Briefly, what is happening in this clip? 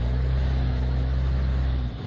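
Jeep Wrangler JL Rubicon engine running steadily at low revs as the Jeep crawls over a rock ledge.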